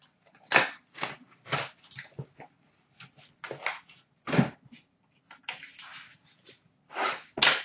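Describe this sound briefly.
Trading cards and their cardboard packaging being handled and set down on a glass counter: irregular light clicks and taps.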